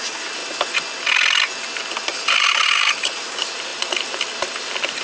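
A bench chisel paring the end of a hardwood table leg to shape a round tenon: two scraping cuts, a little over a second apart, with light ticks of steel on wood in between.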